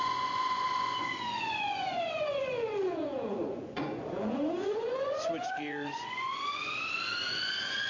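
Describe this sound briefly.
Haas TL4 CNC lathe spindle drive whining steadily at 250 RPM.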